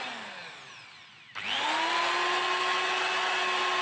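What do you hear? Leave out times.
Super 700 W corded electric drill running with an empty chuck.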